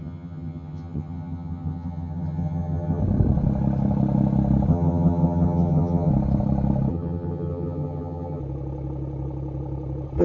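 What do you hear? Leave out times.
BMW M240i's B58 turbocharged inline-six through an AWE cat-back exhaust (mid pipe and axle-back), running at idle.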